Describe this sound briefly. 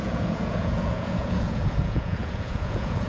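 Steady low mechanical hum over general background noise.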